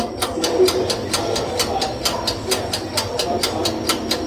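Gas oven's electric spark igniter clicking rapidly and evenly, about seven clicks a second, as the oven is being lit.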